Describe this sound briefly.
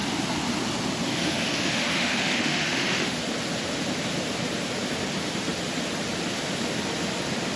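Small waterfall cascading over a stone ledge into a rocky pool: a steady rush of falling water.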